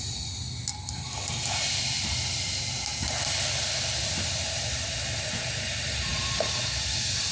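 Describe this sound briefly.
Gold-bearing aqua regia solution in a glass beaker fizzing with a steady hiss and small scattered pops as sodium metabisulfite reacts in it, the stage where the gold is precipitated.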